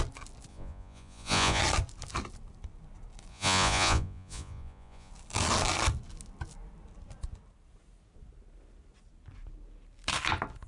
Sound of a knife cutting an onion